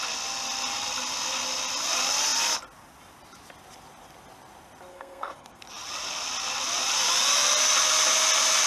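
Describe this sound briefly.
Cordless drill drilling out a rivet that holds a motorcycle frame's VIN plate, in two runs.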